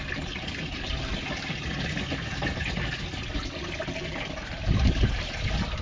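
Water running and splashing in a bass boat's livewell as a bass is released into it. A few heavier thumps come about four and a half seconds in, then the livewell lid shuts and the water sound drops off sharply.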